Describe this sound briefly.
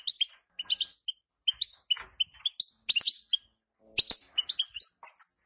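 European goldfinch twittering.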